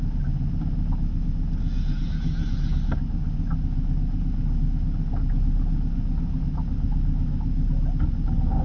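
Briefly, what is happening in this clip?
Small open fishing boat under way with several rods set out.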